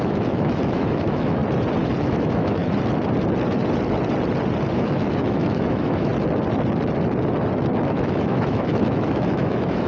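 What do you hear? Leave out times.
Steady, loud wind noise buffeting the microphone of a 360 camera on a moving Honda Click 125 cc scooter, with the scooter's engine running underneath.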